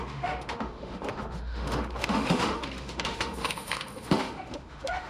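Metal chain and padlock clinking and rattling as a chicken-coop gate is unlocked. A few clucks from the Rhode Island Red hens come in between.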